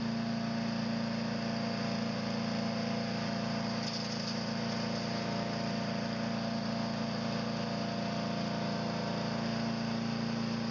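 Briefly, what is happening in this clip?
Single-cylinder Predator 212cc (6.5 hp) engine of a new Harbor Freight chipper shredder running at a steady speed. Brief hissing bursts come a few times as dry leaves are fed into the hopper.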